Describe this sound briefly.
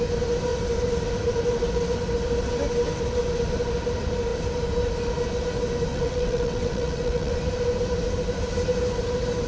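Freight train of covered hopper cars rolling steadily past at close range, steel wheels on the rails, with a steady tone under the rail noise.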